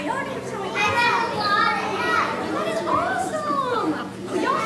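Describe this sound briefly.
Young children chattering and calling out, several high voices overlapping, with the hall's reverberation behind them.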